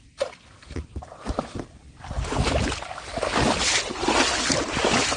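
A few small splashes and drips of water, then, about two seconds in, continuous splashing of legs wading quickly through shallow river water.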